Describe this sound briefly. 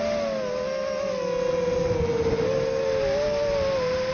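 Sunnysky 2300kv brushless motors on a 3S battery spinning 5x3x3 three-blade props, heard from the drone's onboard camera: a steady buzzing whine whose pitch wavers up and down with throttle.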